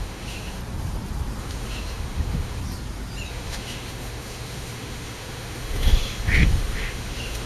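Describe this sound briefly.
A flock of European starlings and house sparrows at a food pile: repeated short, high chirps.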